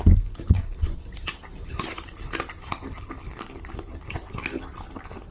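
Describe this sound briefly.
Dog eating raw meat and poultry wings from a plate: irregular wet chewing, smacking and biting, with louder bouts of chewing now and then.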